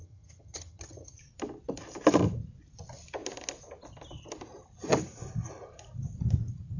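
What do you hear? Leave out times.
Scattered small drips, taps and knocks as a bamboo-framed lift net is worked in floodwater.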